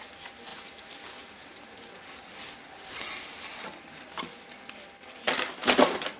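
Fabric rustling and handling noise from a neoprene posture-corrector brace with hook-and-loop straps as it is gathered up and lifted away. Two louder, rough rasping bursts come near the end.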